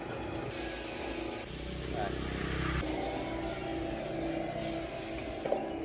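A 2 HP stainless screw-press juicer running, its motor giving a steady hum, with a louder rushing hiss from about half a second in until just before the end.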